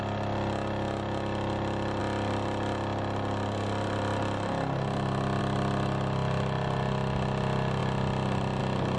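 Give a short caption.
Mamod SP4 toy steam engine running steadily at speed, a continuous fast mechanical chuffing.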